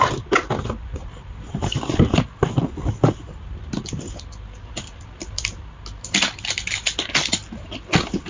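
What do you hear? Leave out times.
Cardboard packaging being opened and handled, with plastic wrap crinkling and tearing, and irregular knocks and scrapes of boxes and a pan being moved.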